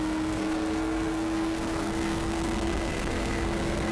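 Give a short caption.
Stock car's V8 engine at racing speed heard from inside the cockpit.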